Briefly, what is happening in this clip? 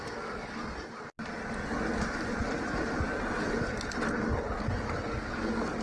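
Cannondale Moterra 2 electric mountain bike being ridden: steady tyre rolling noise and wind on the camera, with scattered clicks and rattles from the bike.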